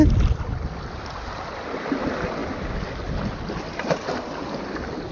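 Sea water washing and lapping against breakwater rocks, with wind rushing over the microphone; a brief voice sounds right at the start.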